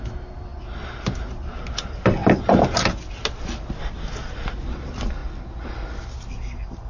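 Pliers clicking and rattling against metal fittings and a hose, with a burst of loud sharp clicks about two to two and a half seconds in.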